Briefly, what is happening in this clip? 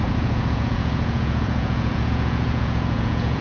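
Sawmill machinery running steadily: an engine drone with an even hiss over it and no break.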